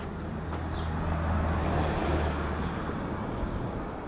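A motor vehicle driving past: its low engine hum and tyre noise swell to a peak about two seconds in, then fade away.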